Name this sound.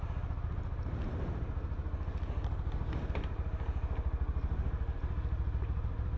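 motorcycle engine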